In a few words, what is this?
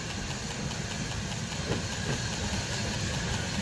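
freight train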